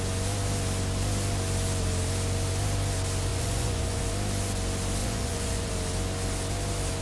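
Steady hiss and low hum from videotape playing back a blank, unrecorded stretch, with two faint, slightly wavering tones underneath.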